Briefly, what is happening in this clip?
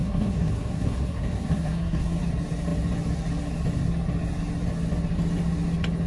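A steady engine-like drone, as of an engine idling, with a few light clicks scattered through it.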